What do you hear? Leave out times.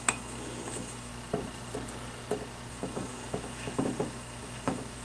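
Small clicks and taps of a screwdriver and parts on a Hydro-Gear hydraulic pump's aluminium housing during reassembly, as the shaft is fitted back through.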